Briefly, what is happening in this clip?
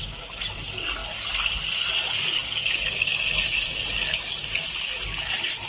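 Hose water gushing and splashing over a motorcycle's wheels, chrome fenders and body as it is washed down, the splash rising and falling as the stream moves over the bike.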